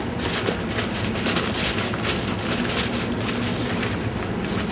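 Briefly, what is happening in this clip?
Crinkling and rustling of a cooking packet's wrapping as its edges are folded and crimped shut to seal it, in irregular crackles.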